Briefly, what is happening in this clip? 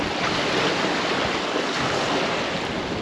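Steady rushing of wind and choppy sea water in tidal overfalls around a small drifting boat, with wind buffeting the microphone.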